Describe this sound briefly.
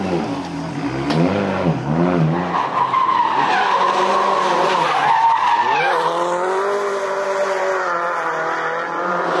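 Drift cars sliding through a corner, engines revving up and down over and over as the throttle is worked, with tyres skidding and squealing under the slide.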